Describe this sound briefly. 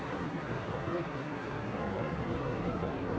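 Amtrak passenger train cars rolling past on the rails: a steady rumble of wheels on track.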